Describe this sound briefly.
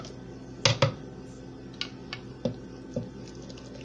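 A kitchen utensil clinking and scraping against a pot as soft cooked apples are scooped into a plastic food processor bowl. The knocks ring briefly.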